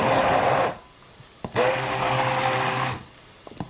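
Handheld immersion blender pureeing whole plum tomatoes in a glass bowl, run in short bursts: about a second on, a pause of nearly a second, about a second and a half on, then starting again near the end.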